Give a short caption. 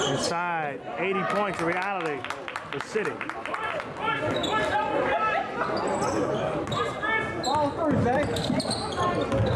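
Indoor basketball game: players calling out, a ball bouncing on the hardwood and sneakers squeaking as they run.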